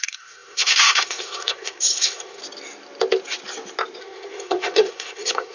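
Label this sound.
table saw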